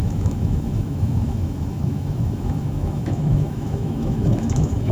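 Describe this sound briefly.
Low, steady road rumble of a moving car heard from inside the cabin.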